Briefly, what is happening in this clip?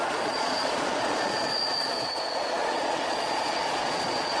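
A freight train hauled by an ET22 electric locomotive passing close by, with a long rake of open coal wagons rolling past on steel wheels.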